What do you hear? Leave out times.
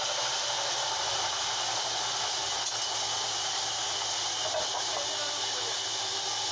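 Large band saw mill running steadily: a loud, even hiss with a thin high whistle through it and no change in load.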